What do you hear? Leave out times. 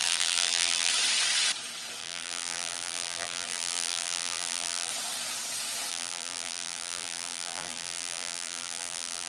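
Freshly ground green chili, ginger, garlic and coriander paste sizzling in hot oil in a kadhai as it is stirred with a wooden spoon.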